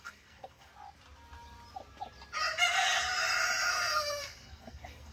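A rooster crows once, starting about two and a half seconds in and lasting about two seconds, its pitch falling at the end. A few short chicken calls come just before it.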